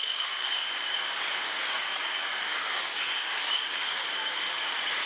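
Glass bottle washing line running: a steady, loud mechanical din from the machine and its conveyor, with a constant high-pitched squeal over it.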